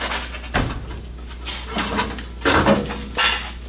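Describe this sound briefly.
Steel clanks and knocks from the cut frame rails of a Ford F100 pickup as the shortened rear section is rolled forward and worked against the front section to line up the cut.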